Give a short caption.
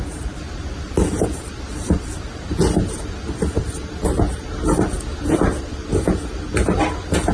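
Wooden skewer pricking holes in a moist baked cake.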